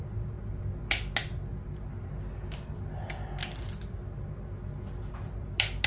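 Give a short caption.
Click-type torque wrench clicking on cylinder head bolts, the sign that each bolt has reached the wrench's set torque.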